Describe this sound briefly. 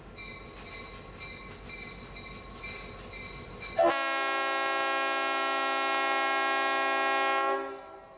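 A diesel locomotive's Leslie RS-5T five-chime air horn sounds the grade-crossing signal as a chord: long, long, short, long. After the last blast the locomotive and its train run past close by.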